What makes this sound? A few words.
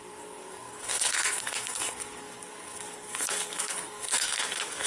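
snack bag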